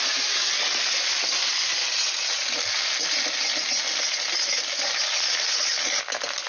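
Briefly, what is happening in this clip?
Eggs sizzling as they fry in hot oil in a metal kadai, with sharp clicks of a steel spoon and spatula against the pan as the eggs are cracked in and scrambled.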